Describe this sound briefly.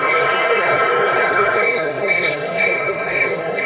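O scale model train sound system.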